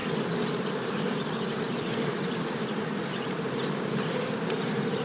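Honey bees buzzing steadily over an open hive full of frames.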